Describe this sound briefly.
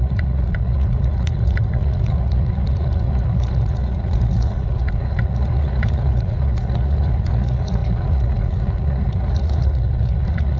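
Steady low rumble of wind buffeting a camera microphone on a moving bicycle, riding in rain on a wet road, with the hiss of tyres on wet tarmac and scattered light ticks throughout.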